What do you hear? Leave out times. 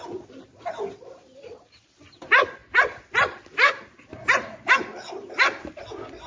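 Dog barking.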